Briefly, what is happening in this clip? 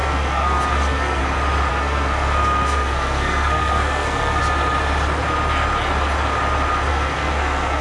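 Heavy-duty rotator tow truck's diesel engine running steadily, with a constant high whine over it.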